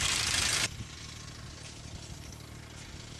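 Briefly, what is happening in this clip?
An engine running steadily under a loud hiss.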